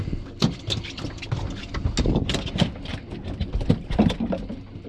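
Irregular knocks and clunks of gear being handled against a small fiberglass skiff's hull and deck, over a steady low rumble.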